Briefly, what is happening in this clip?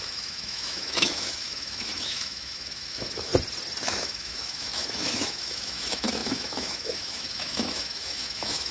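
Hand sickle cutting through weeds and dry brush.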